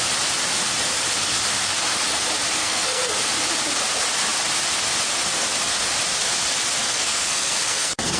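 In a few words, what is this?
waterfall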